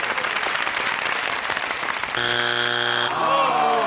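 Family Feud contestants clapping, then about two and a half seconds in the show's strike buzzer sounds once for just under a second: the answer is not on the board. Voices react right after it.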